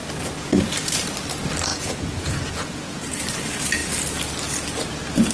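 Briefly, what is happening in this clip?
Clear slime being kneaded and pressed by hand, with glitter, sequins and crushed eyeshadow mixed in.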